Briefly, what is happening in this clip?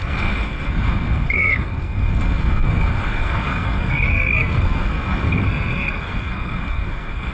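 Wind rushing over the microphone of a camera mounted on a downhill mountain bike at speed, with a steady rumble from the tyres on pavement.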